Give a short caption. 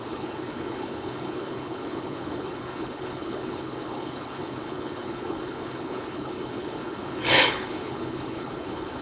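Steady low room hum and hiss.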